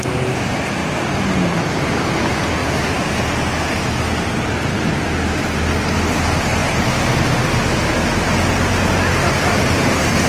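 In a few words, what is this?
traffic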